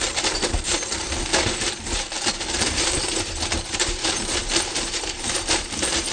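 Broken glass shards stirred and scraped with a wooden stick in a metal bowl: a dense, unbroken run of small clinks and scrapes.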